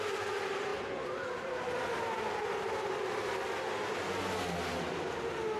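Several superbike racing motorcycles running at high revs on the circuit, their overlapping engine notes sliding slowly down in pitch.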